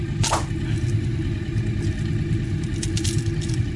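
Outboard motor running with a steady low rumble, with a few short metallic clicks and scrapes from pliers working a fishing lure's hooks free of a snook's mouth, once about half a second in and again around three seconds in.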